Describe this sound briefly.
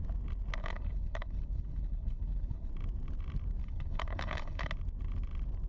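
Car driving on an unpaved dirt road, heard from inside the cabin: a steady low rumble of tyres and engine.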